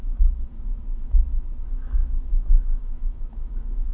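Low steady hum with no speech, and a couple of faint ticks in the second half.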